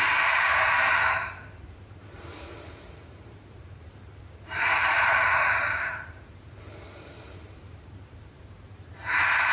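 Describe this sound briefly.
A woman's paced breathing during a Pilates lunge with arm raises.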